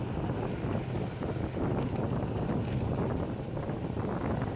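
Steady wind rush on the microphone of a moving motorbike, with its engine and the surrounding street traffic running underneath.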